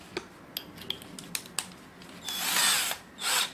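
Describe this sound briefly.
Cordless drill being fitted with a 10 mm tile drill bit: scattered clicks as the bit goes in.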